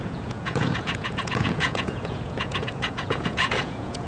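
A basketball dribbled on asphalt: three slow bounces about three-quarters of a second apart, then a quick run of lighter taps and scuffs.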